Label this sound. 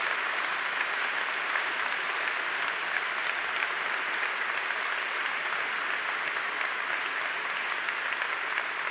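applause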